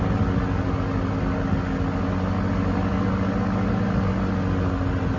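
Microlight trike's engine and propeller running steadily, with no change in pitch, heard from the pilot's seat.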